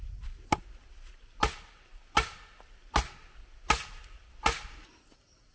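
Wooden club pounding a wooden stake into the ground: one lighter knock, then five sharp wooden blows about three-quarters of a second apart.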